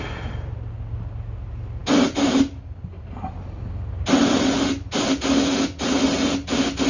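Compressed air hissing through a trigger-type tire inflator into a lawn tractor tire's valve stem, in bursts: two short ones, then a longer run broken by several quick pauses as the trigger is released and squeezed again.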